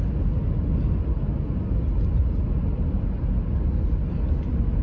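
Steady low road and engine rumble inside the cabin of a moving 2016 Chevy Tahoe.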